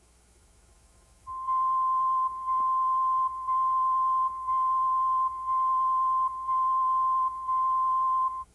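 Countdown beep tone on a videotape program leader: a single steady high beep pulsed seven times, once a second, each beep close to a second long with the tone only dipping between beeps. It starts about one and a half seconds in and cuts off about eight and a half seconds in, over a faint hum.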